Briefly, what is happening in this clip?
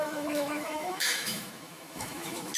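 A metal ladle stirring thick meat curry in an aluminium pressure cooker, clinking sharply against the pot several times with soft stirring noise in between.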